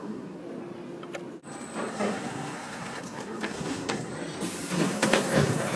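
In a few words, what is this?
model loader motor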